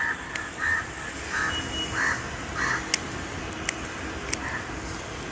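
A crow cawing in a quick run of short calls about every 0.7 seconds, then a couple more calls further apart, with a few faint sharp clicks in between.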